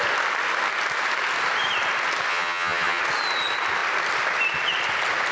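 Audience applauding steadily, a dense even clapping that holds at one level.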